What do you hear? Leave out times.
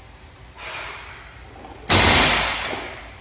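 A loaded barbell's bumper plates coming down onto a wooden lifting platform at the bottom of each deadlift rep.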